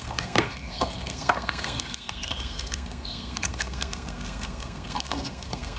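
Clear plastic photocard sleeves crinkling and crackling as a stack of binder refill pages is handled and flexed, with a louder rustling swish near the end.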